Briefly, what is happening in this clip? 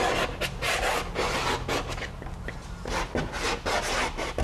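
A small piece of cardboard scraped and rubbed across paper, dragging paint over it in repeated, irregular strokes.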